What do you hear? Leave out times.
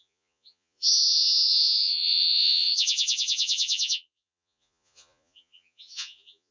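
Goldfinch × canary hybrid (mule) singing.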